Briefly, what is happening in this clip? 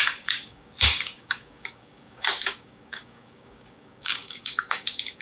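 Crinkling, crackling and tearing of a coin-cell battery's plastic-and-card blister pack as it is pierced and pried open with a small screwdriver. It comes as irregular short snaps.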